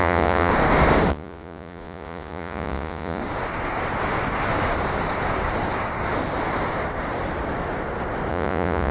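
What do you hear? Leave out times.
Wind rushing over the microphone of a camera mounted on a Wild Hawk radio-controlled model airplane in flight, mixed with the plane's motor.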